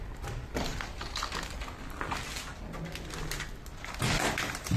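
Scattered light clicks, crackles and rustles of people moving through a junk-strewn room: footsteps on debris and clothing rustle, with a louder cluster of crackles about four seconds in.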